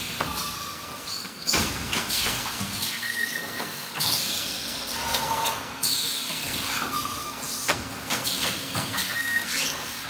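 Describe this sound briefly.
Vertical EPS 3D panel wire mesh welding machine running through its cycle. Its pneumatic welding heads and clamps work in a steady rhythm.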